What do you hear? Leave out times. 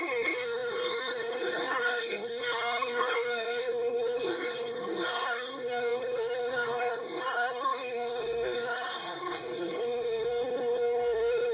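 Mattison 226 woodworking machine running with a steady high hum.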